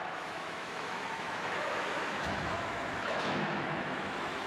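Steady rushing noise of an ice hockey rink during play, with skate blades scraping the ice; it grows briefly louder a little past halfway.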